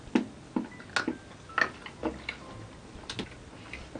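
Someone biting and chewing a piece of crisp dark chocolate: about seven short clicks at irregular intervals.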